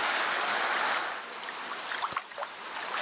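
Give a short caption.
Small forest stream running over a shallow riffle.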